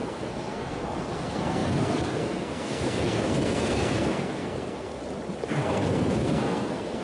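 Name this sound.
noise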